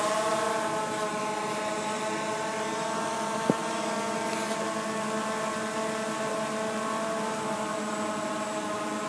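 Skydio 2 quadcopter's propellers humming steadily in flight, a drone of several close, steady tones. A single short click about four seconds in.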